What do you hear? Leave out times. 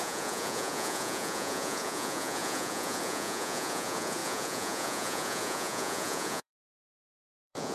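Shallow river water flowing fast over stones: a steady, even rush.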